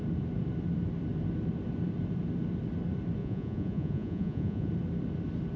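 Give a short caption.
Steady jet airliner cabin noise on the landing approach: engine and airflow noise from a window seat beside the engine. A faint steady high whine rides over the low noise.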